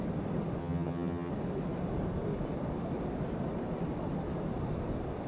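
Steady, even rush of fast-flowing river water over rapids at the head of a waterfall, heaviest in the low range.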